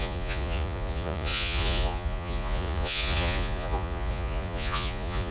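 Spoon stirring rice and pigeon peas in a pot of boiling water: two soft wet swishes, about a second and a half apart.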